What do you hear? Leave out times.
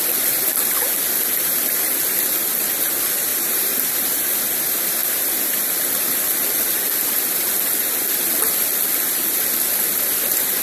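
Shallow river water running and rippling over stones, a steady rushing close to the microphone with a few brief ticks.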